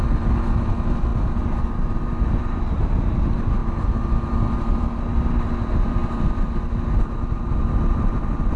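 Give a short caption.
Triumph Tiger 800's three-cylinder engine running at road speed while riding, under heavy low wind rumble.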